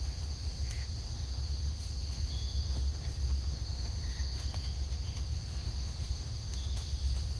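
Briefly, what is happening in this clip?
Steady chorus of forest insects: a continuous high-pitched drone in two close bands, over a low steady rumble, with a few faint clicks.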